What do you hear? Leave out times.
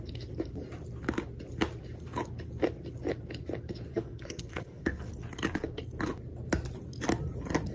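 Close-up crunching of chalk coated in wet clay paste being bitten and chewed: a dense, irregular run of short, crisp crunches with wet chewing between them.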